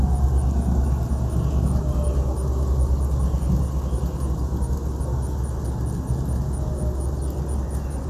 Sound effects > Natural elements and explosions
THUN-Samsung Galaxy Smartphone, CU Thunder, Rumbles, Distant Fire Truck Siren Nicholas Judy TDC
Thunder rumbles with fire truck siren wailing in distance.
fire-truck, rumble, siren